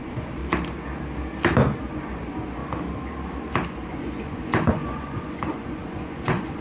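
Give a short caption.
Kitchen knife chopping green beans into short pieces on a wooden cutting board: about seven sharp knocks of the blade at uneven intervals, some in quick pairs.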